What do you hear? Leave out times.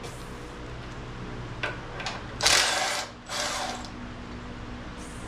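Metal clicking and scraping from the gears and synchros of an opened 1939 Ford transmission being worked by hand.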